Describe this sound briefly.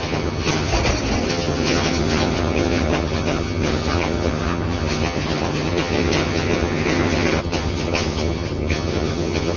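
An intercity express train arriving, hauled by a diesel locomotive.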